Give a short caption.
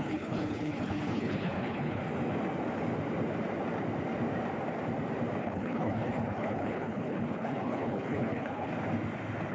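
A level-crossing alarm chiming in two alternating tones.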